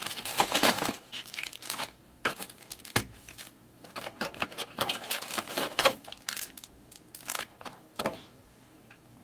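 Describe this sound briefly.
Foil wrappers of Prizm Draft Picks trading card packs being torn open and crinkled by hand, in irregular bursts of crackling.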